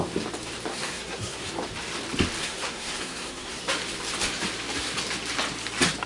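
Children rummaging through filled Christmas stockings: rustling of packages and stocking fabric, with scattered knocks and footsteps on a wooden floor, the sharpest knock right at the start and another about six seconds in.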